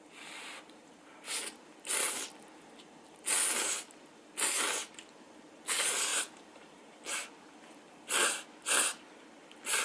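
Instant ramyeon noodles from rappokki being slurped: about ten short, loud slurps, one after another at irregular intervals of roughly half a second to a second and a half.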